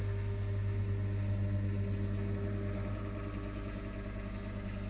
Lörick, Düsseldorf, Deutschland - Düsseldorf, Wevelinghoferstr, kybernetic op art objects
The sound of kybernetic op art objects of the private collection of Lutz Dresen. Here no.03 a small box with a moving metal form - here with voices in the background
soundmap nrw - topographic field recordings, social ambiences and art places
Düsseldorf, Germany, April 2015